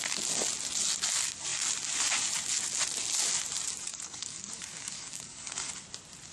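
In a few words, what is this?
plastic sheet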